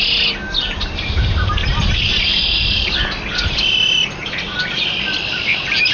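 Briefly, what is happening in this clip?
Blackbirds singing and chattering in a dense, continuous chorus, phrase after phrase with only brief gaps.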